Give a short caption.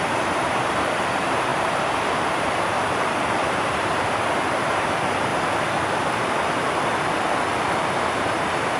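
A fast mountain stream rushing over rocks: a loud, steady, even rush of water.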